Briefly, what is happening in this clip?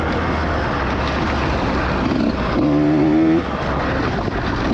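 Husqvarna TE 150 two-stroke enduro motorcycle engine under way on a dirt trail, its pitch climbing and dropping over and over as the throttle is opened and closed through the turns, over a steady low rumble.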